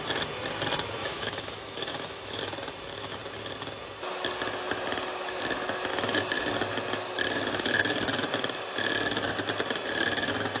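Geepas electric hand mixer running, its beaters whisking whipping cream in a glass bowl: a steady motor whirr with a low hum, which shifts slightly in tone about four seconds in.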